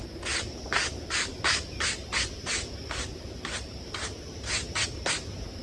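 Stiff-bristled hand brush sweeping sawdust off the top of a chainsaw-carved wooden block in quick, scratchy strokes, about two to three a second. The dust is being cleared so the wood can be marked.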